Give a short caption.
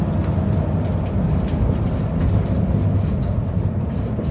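Isuzu Erga city bus under way, heard from inside the passenger cabin: steady engine and road running noise.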